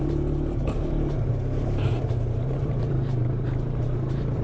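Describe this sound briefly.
Motorcycle engine running steadily at low revs while rolling down a steep trail, with a few light knocks.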